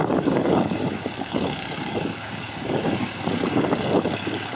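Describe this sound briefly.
Mahindra Yuvo Tech+ 405 DI tractor's diesel engine running while it pulls a disc harrow through dry soil, its loudness rising and falling.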